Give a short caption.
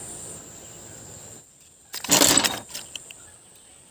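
Homemade bamboo rubber-band toy gun being fired.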